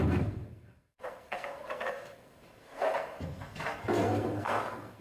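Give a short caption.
Kitchen cabinet drawers sliding on their runners and things knocking about inside them as they are emptied, in about five separate spells with quiet gaps between.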